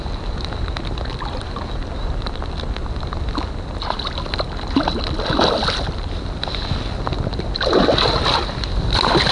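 Water sloshing lightly around a float tube, then a hooked fish splashing at the surface beside the tube in several bursts from about seven to nine seconds in.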